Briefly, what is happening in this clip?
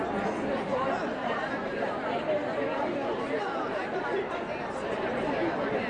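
Crowd chatter: many people talking at once in a large conference hall, a steady mass of overlapping voices with no single voice standing out.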